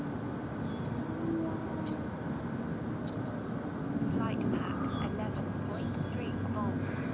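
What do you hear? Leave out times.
Electric motor and propeller of a radio-control Edge 540T aerobatic plane in flight, a steady drone whose pitch shifts up and down several times as the motor speed changes, over a steady rush of wind noise.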